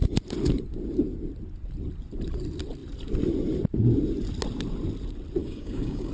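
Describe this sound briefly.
Kayak being paddled on a lake: irregular sloshing and splashing of water at the hull, with a few sharp knocks.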